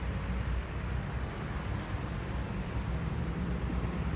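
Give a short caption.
Outdoor ambience of wind rumbling on the microphone over steady distant road traffic.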